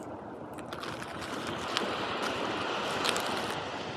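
Sea surf washing on a beach, a steady rushing wash, with a couple of faint clicks about two and three seconds in.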